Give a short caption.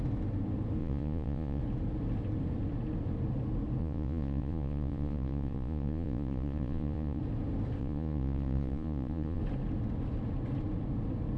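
Camper driving at a steady speed on a sealed road, heard from inside the cabin: an even engine and tyre rumble with a faint steady hum that does not change.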